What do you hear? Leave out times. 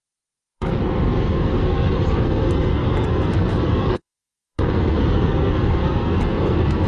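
Steady low rumble of outdoor city background noise, like distant traffic, picked up by a rooftop webcam microphone.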